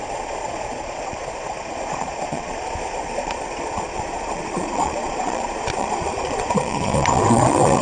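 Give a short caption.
Muffled underwater noise picked up by a camera in a waterproof housing: a steady low rush of water.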